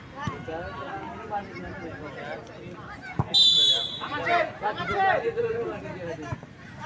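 Voices of players and spectators calling and chattering across an outdoor football field. About three seconds in there is a sharp thump, followed at once by a short, high whistle blast.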